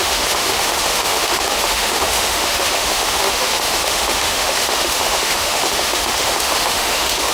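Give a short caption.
Steady rain, its many single drops ticking on a hard surface, even and unbroken throughout.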